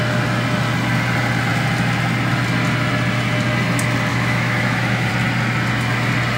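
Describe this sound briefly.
Model trains running on a layout: a steady hum and whir of small electric locomotive motors and wheels on rail.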